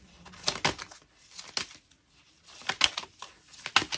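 Tarot cards being handled and drawn from the deck: a few faint, short card flicks and slides, roughly a second apart.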